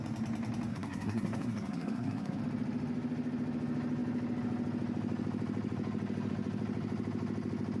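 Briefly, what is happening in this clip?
Small diesel engine of a concrete mixer running steadily at a constant speed.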